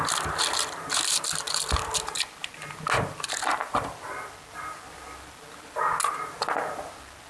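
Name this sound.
packaging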